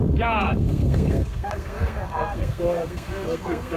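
A brief high-pitched yell about half a second in, over wind rumble on the microphone that stops about one and a half seconds in, followed by several people calling and chattering.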